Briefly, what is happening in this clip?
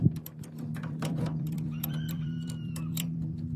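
Irregular metallic clicks and clinks of a wrench working the bolts of a tractor's starter motor, over a steady low hum.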